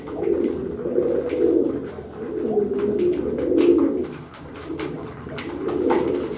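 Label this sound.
pigeon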